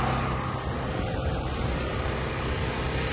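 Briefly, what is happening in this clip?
Steady low mechanical rumble with a faint hum and a hiss over it, city background noise with no single clear event.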